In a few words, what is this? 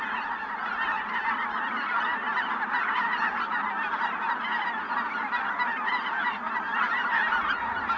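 geese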